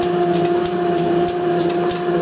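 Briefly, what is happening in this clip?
Steptoe metal shaper running and taking cuts on a metal block.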